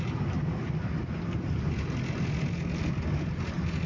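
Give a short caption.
Steady low rumble of a vehicle's engine and tyres, heard from inside the cabin while driving.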